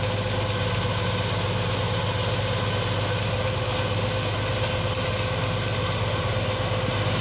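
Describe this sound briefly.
Motor grader's diesel engine running steadily as the blade levels dirt.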